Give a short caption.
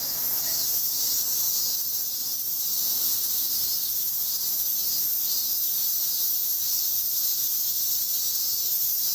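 Dense summer chorus of cicadas in the trees: a continuous, high-pitched shrill hiss that holds steady throughout, over a faint low city rumble.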